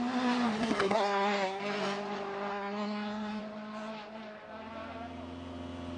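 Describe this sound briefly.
Citroën DS3 WRC's turbocharged 1.6-litre four-cylinder rally engine.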